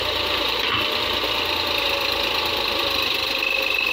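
Diesel engines of Massey Ferguson tractors running steadily as their tractor-mounted backhoe excavators dig soil, with one brief short sound about half a second in.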